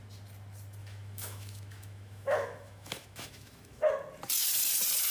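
Two short barks about one and a half seconds apart, then a loud, steady hiss lasting about a second that cuts off sharply.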